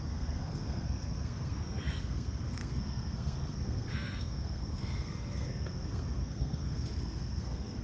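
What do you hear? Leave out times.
Steady high-pitched drone of insects, like crickets, over a low background rumble.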